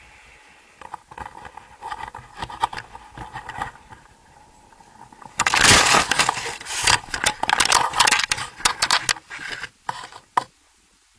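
Leafy branches crackling, snapping and scraping against the paraglider pilots and camera as they come down through a tree, a dense burst of rustles and snaps from about halfway in that stops near the end. Before it, wind noise on the microphone.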